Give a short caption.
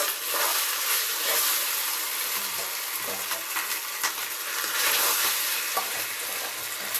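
Corn rice sizzling as it fries in hot oil with onion and chillies in a metal pot, a steady hiss.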